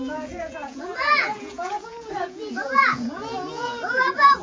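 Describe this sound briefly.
Young children's voices talking and calling out, with several high, rising-and-falling cries.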